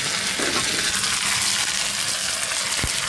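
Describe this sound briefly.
Tempering of cinnamon, cloves, fennel and curry leaves with chopped greens sizzling hard in hot oil in a small tadka pan.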